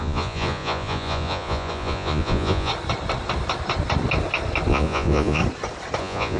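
Tracked excavator and articulated dump truck working: diesel engines rumbling under a steady metallic clanking, about four or five clanks a second. A few heavier low thuds come about four and a half seconds in.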